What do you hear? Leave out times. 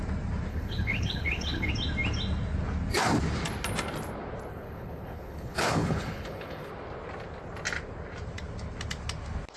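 Gunshots at an outdoor range.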